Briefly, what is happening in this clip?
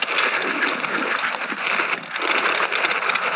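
Electric mountain bike rolling fast over a dirt and gravel trail: tyres crunching on the loose surface, with many small clicks and rattles.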